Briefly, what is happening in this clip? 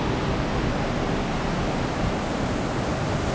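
Steady rush of a large waterfall pouring into its plunge pool, the river running high after rain.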